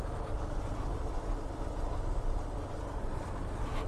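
Motorcycle engine running steadily while riding along a dirt road, mixed with wind and tyre rumble.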